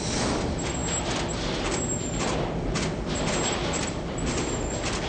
Punta Arenas, Región de Magallanes y de la Antártica Chilena, Chile - storm log - seaweed drying process 02
Seaweed drying process, wind = thunderstorm
"The Natural History Museum of Río Seco is located 13.5 km north (av. Juan Williams) of the city of Punta Arenas, in the rural sector of Río Seco, within the facilities of Algina SA; a seaweed drying Company, which have kindly authorized the use of several of their spaces for cultural purposes, as long as they do not interfere with the output of the Company. These facilities were built largely between 1903 and 1905, by the The South America Export Syndicate Lta. firm."